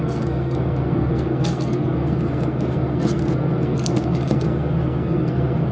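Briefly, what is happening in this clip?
Baking paper crinkling and scraping in light, scattered clicks as puff pastry strips are handled and twisted on it, over a steady low hum.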